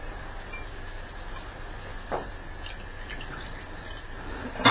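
Sumac water dripping faintly through a sieve into a bowl as it is strained, with a small click about halfway and a short, louder knock near the end.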